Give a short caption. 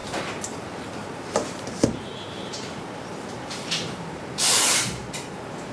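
Cardboard phone box and phone being handled during unboxing.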